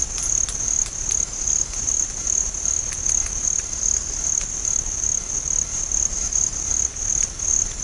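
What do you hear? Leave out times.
Rainforest insects calling: one continuous high-pitched trill that pulses evenly.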